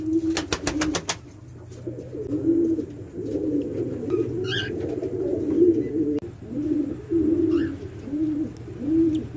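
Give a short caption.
Doves cooing over and over in low, repeated phrases, with a few short high chirps from other birds.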